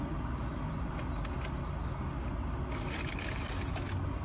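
Crinkling and crackling from food being handled and eaten, in short clusters about a second in and again around three seconds in, over a steady low rumble.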